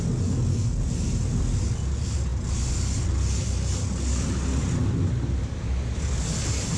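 Sportfishing boat's engines running with a steady low rumble, under wind buffeting the microphone and water rushing at the stern, the rush growing louder near the end as white water churns up at the transom.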